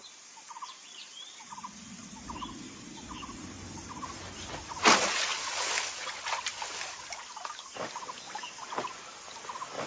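Outdoor wildlife ambience: many short, small chirping calls, a low rumble that comes in about one and a half seconds in, and one sudden noisy burst about four and a half seconds in, followed by scattered clicks.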